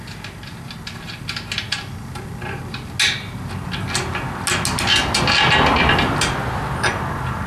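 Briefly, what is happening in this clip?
Hand wrench turning bolts on a steel mower bracket: several bursts of rapid metallic clicking with quieter pauses between them.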